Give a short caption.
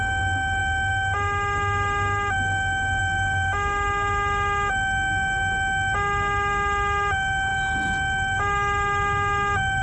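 Railway level-crossing warning alarm sounding from the horn loudspeaker on the crossing signal pole.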